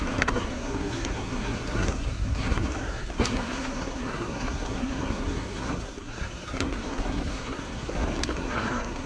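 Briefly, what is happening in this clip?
Mountain bike riding a dirt trail: wind rushing over the microphone with tyre noise and frequent knocks and rattles from bumps.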